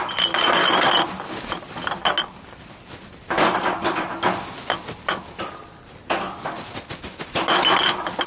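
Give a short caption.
A bag of cans being dumped out, the cans clattering and clinking against each other in irregular bursts.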